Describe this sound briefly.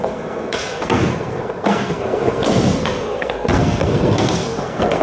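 Skateboard wheels rolling on a smooth concrete floor and ramps, punctuated by many sharp clacks and thuds of the board popping, landing and slapping down.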